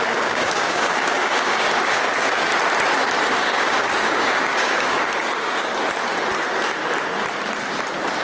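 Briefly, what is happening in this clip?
Audience applauding: dense clapping that sets in a moment after a held sung note with piano dies away.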